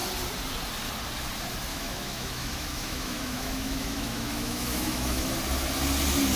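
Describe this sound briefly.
Street traffic: a steady low rumble.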